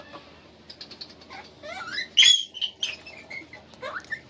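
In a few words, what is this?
dog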